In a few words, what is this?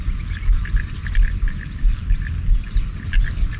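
water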